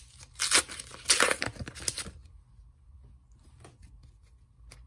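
A trading-card pack wrapper being torn open and crinkled in a few loud bursts over about two seconds, followed by a few faint clicks as the cards inside are handled.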